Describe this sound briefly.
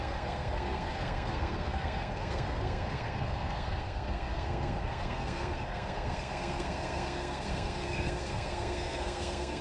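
Caterpillar 289D compact track loader's diesel engine running under load, driving a power box rake's hydraulic rotor through soil.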